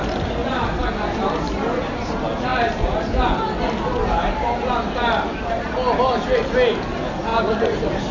Soundscapes > Urban
Street Ambience near Wat Phra Kaew, Bangkok, Thailand (Feb 23, 2019)
Field recording near Wat Phra Kaew, Bangkok, Thailand, on February 23, 2019. Captures temple surroundings, street sounds, tourists, and local atmosphere.
street, ambient, Bangkok, tourists, Kaew, Wat, Thailand, urban, soundscape, Phra, temple